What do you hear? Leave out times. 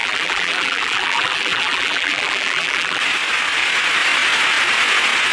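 Audience applauding: many people clapping at once, a dense, even, sustained sound.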